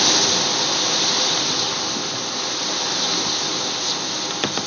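Hurricane wind gusting through trees: a steady rushing hiss that is strongest at the start and eases a little. One sharp click near the end.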